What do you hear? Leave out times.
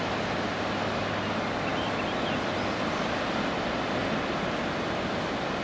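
Waterfall cascading steadily down a rock channel, a continuous full rushing roar of water.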